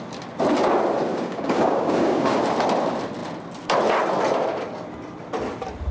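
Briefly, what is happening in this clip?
Tornado-damaged sheet-metal roof panels being handled, rattling and scraping in several long, loud stretches with knocks in among them.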